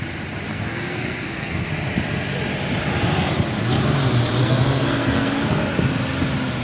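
Off-road 4x4 engine working hard up a steep sandy climb, getting louder about halfway through, over a steady hiss.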